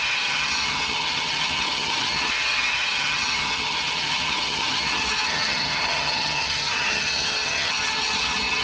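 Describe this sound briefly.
Table saw ripping a sheet of 10 mm Baltic birch plywood along the rip fence, a steady sawing noise.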